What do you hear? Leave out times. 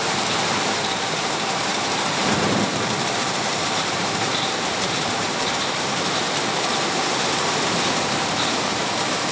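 Automatic car-wash machine running, its rotating brushes swishing with a steady loud whirring noise over a faint motor whine.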